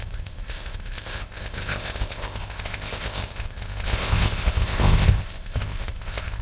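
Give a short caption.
Plastic poly mailer bag crinkling and tearing as hands rip it open.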